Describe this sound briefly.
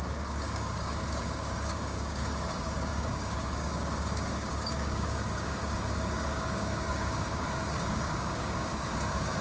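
New Holland TX66 combine harvester running steadily while threshing wheat: the engine and threshing machinery drone at an even level.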